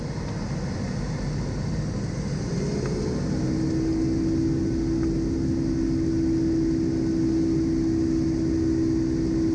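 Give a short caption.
Boeing 757-200 jet engines spooling up to takeoff thrust, heard inside the cabin.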